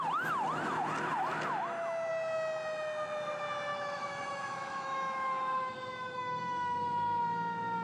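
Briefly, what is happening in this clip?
Emergency vehicle sirens on responding police and fire vehicles. First several overlapping wails rise and fall.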